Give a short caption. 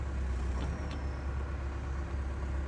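John Deere backhoe loader's diesel engine running steadily while the backhoe's hydraulic boom and bucket are worked. Three short, sharp clunks come through.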